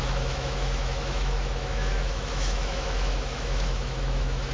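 Boat engine running steadily: a low drone with a hiss over it.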